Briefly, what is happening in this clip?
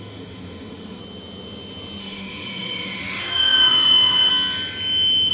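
Electric brushless motor and propeller of an E-flite 1.2 m P-51D Mustang foam RC warbird, running on a 3S battery.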